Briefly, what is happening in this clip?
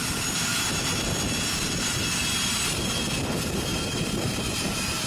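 Business jet's rear-mounted turbofan engine running at idle: a loud, steady rushing noise with a high, steady whine on top.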